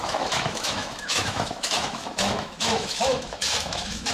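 Horse hooves clattering on hard ground as a stallion runs about, an irregular string of sharp knocks several times a second.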